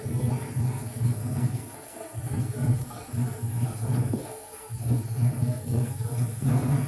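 Puris deep-frying in a large kadhai of hot oil, with a faint steady sizzle. Over it runs a louder low rumbling hum that drops out briefly every second or two.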